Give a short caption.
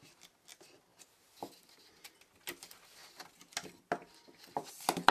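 Handling knocks and clicks as a silicone mould is flexed open and the fresh white-metal casting is taken out and laid on the work surface.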